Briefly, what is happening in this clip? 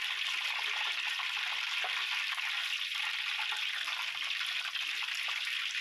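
Flour-coated chicken pieces deep-frying in hot oil in a wok.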